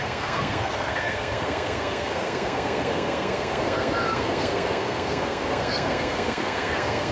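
Steady wash of ocean surf breaking on a sandy beach, with a few faint, short distant calls from people in the water.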